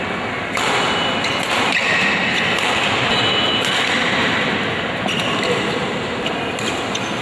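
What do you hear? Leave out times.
Badminton rally.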